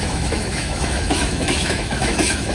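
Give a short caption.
Slow freight train of open-top gondola wagons rolling past, its wheels clicking steadily over the rail joints.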